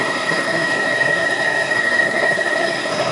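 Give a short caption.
Helicopter turbine whine and rotor noise heard inside the cabin during a low approach to land.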